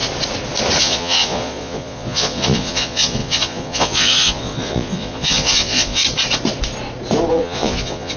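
Pug nosing around right at the microphone: irregular clicks and scratches of her claws on the hardwood floor, with snuffling, and a short pitched grunt about seven and a half seconds in.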